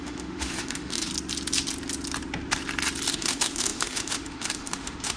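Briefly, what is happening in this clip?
Gloved hands crinkling and tearing open a foil-wrapped toy surprise.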